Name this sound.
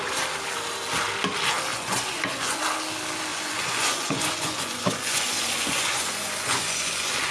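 stir-frying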